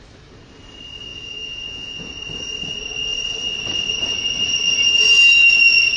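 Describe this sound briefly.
Wheels of a passing intermodal freight train of empty double-stack well cars squealing on the rails.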